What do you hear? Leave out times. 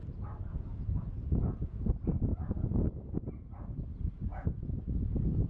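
Wind buffeting the microphone of a camera riding on a moving bicycle, a dense low rumble.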